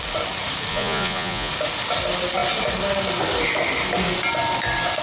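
Sliced red onions sizzling in butter and oil in a pot, stirred and scraped around the pot's base with a wooden spatula. They are being fried until soft.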